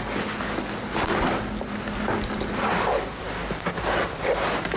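Clothing rustle and small handling noises, a string of short, irregular scrapes, as a man searches his coat for his spectacles and puts them on.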